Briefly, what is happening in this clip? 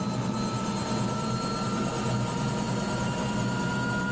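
Helicopter turbine engine heard from inside the cabin, its whine rising slowly and steadily in pitch as it spools up on the ground, over a steady low hum.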